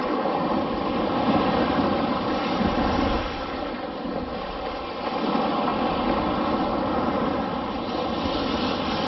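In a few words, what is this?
surf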